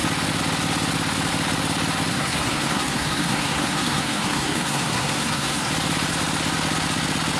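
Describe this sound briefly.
Band sawmill running steadily, a motor's even hum under the hiss of the blade, sawing a teak log into a slab.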